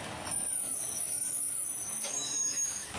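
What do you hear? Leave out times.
Peterbilt 520 garbage truck driving up, its engine growing louder as it nears.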